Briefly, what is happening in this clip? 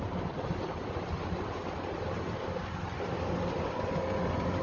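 Kubota DC-105X rice combine harvester running under load as it cuts and threshes.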